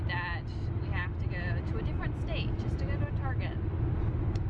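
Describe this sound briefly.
Steady low rumble of road and engine noise inside a car's cabin while driving on a highway.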